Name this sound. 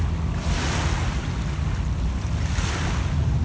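waves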